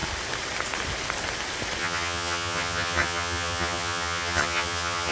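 Rain falling: a steady hiss with scattered sharp ticks of single drops striking at irregular intervals.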